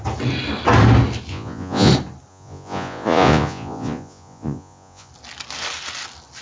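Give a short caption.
Handling noise: a run of short rustles, scrapes and knocks.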